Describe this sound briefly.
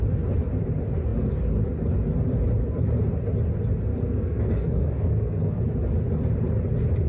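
1973 St. Louis-built R44 subway car running between stations, heard from inside: a steady, even rumble of the train in motion.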